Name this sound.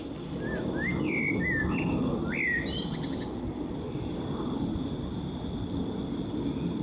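bird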